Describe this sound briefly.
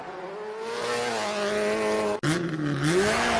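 Race-car engine revving up and down with tyre squeal, its pitch rising and falling in repeated sweeps.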